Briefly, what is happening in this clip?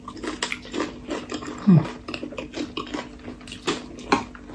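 A person chewing a mouthful of raw wild greens and papaya salad: faint, irregular wet clicks and crunches.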